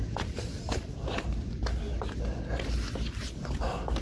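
Footsteps: an irregular string of light, quick steps over a low steady rumble.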